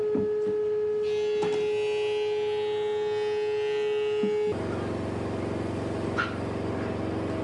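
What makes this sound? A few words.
power tool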